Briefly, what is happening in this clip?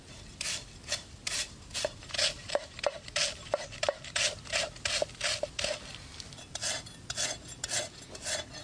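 Knife chopping on a wooden cutting board.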